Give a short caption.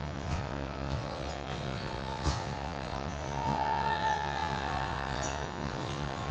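Volleyballs being struck and bouncing on a hardwood gym floor: scattered sharp knocks that echo in a large sports hall, over a background of players' voices.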